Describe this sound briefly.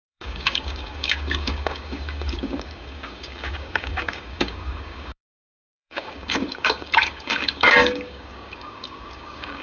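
Metal ladle scooping wet rice in an aluminium pot, knocking and scraping against the pot with irregular clinks, several of them ringing briefly, along with wet sloshing of the broth.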